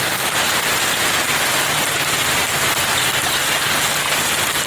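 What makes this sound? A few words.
rain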